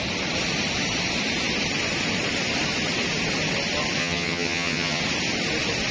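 Steady rush of water pouring over a river weir, an unbroken even hiss.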